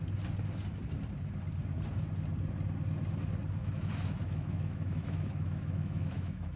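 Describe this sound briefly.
Engine of a farm utility vehicle running steadily as it drives across a pasture, with wind rushing over the microphone.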